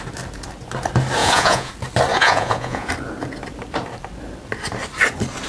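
Bone folder rubbing across cardstock in a few short, faint scraping strokes, with light paper handling and small taps as the folded card booklet is moved.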